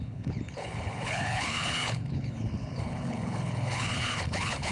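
Cordless drill/driver with its chuck removed, run on the trigger: the motor spins up with a rising whine, runs steadily and stops. About four seconds in it runs again, with a few quick on-off blips of the trigger.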